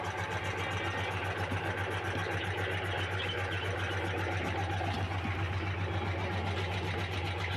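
An engine running steadily at idle: a low, even hum with a fast, regular pulse.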